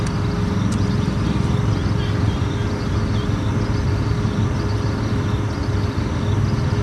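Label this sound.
background rumble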